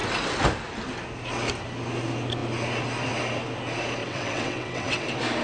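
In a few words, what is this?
car engine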